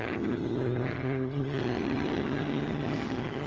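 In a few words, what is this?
truck engine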